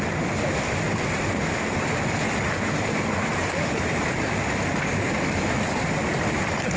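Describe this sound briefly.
Steady rushing outdoor background noise with a few faint clicks.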